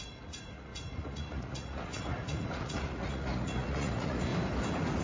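Level crossing bell ringing about three times a second while an Rx-class steam locomotive and its carriages come up and pass close by, the rumble of the engine and wheels growing steadily louder.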